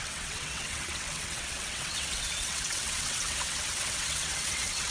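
A small stream running, a faint, steady rush of water.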